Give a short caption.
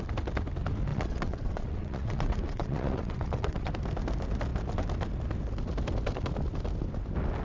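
Wind buffeting a skydiver's helmet-camera microphone under an open parachute: a loud, rumbling rush full of rapid crackling pops, swelling now and then.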